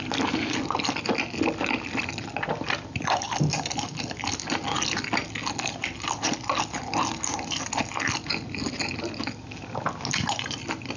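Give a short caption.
Close-miked chewing and biting of a whole combination pizza rolled up, with a cream cheese crust: dense small mouth clicks throughout.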